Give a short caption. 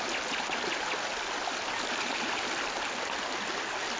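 Shallow rocky stream running steadily over stones.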